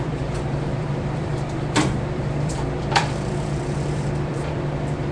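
A steady low hum with two light, sharp clicks about a second apart, from fishing rods and their terminal tackle being handled.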